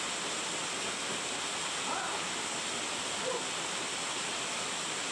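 Waterfall rushing steadily, an even wash of falling water.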